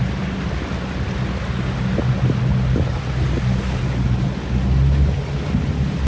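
Boat motor running steadily as the boat pushes along a trail through floating swamp vegetation, with a few light knocks in the first half; the motor gets louder near the end.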